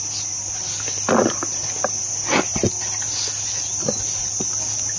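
Insects chirring in one steady, even high-pitched tone. Over it come a few short rustles and a tap as a gloved hand sorts ant eggs in a plastic pan.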